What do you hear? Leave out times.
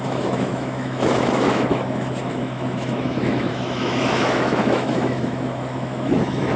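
Motorbike cruising at a steady speed.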